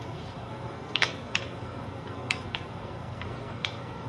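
A few light, scattered clicks and taps of kitchen handling over a steady low hum.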